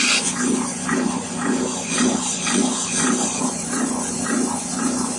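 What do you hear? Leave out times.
Metal lathe running with a steady hum and a regular throb while a spinning brass part is sanded.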